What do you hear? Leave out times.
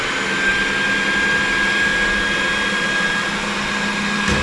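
Xiaomi Mi Robot Vacuum Mop 2 Ultra robot vacuum running.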